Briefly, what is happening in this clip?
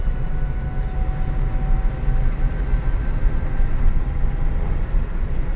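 Inside the Ripperton Mira electric car on the move, with a steady low road-and-tyre rumble.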